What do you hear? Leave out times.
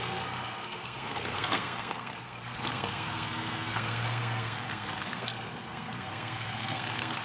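Ford F-150 pickup crawling over rocks at low speed: its engine runs with a low note that swells and eases with the throttle, while its all-terrain tyres crunch over loose stones with scattered clicks and pops.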